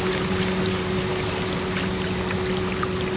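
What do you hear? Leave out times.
Kayak moving under a small motor: a steady, even hum with a thin constant whine, over water splashing and lapping at the hull in choppy wake.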